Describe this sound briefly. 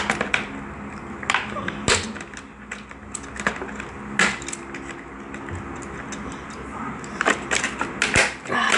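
Plastic packaging crinkling and crackling as hands work a toy figure free, with many sharp clicks and snaps coming on and off.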